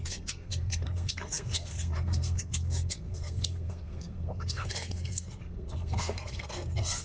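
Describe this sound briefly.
Close-up eating sounds: wet chewing and lip-smacking as rice and minced meat are shovelled in with chopsticks from a plastic cup, with many small clicks throughout. A low hum swells and fades underneath.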